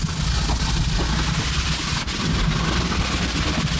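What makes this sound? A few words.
scouring pad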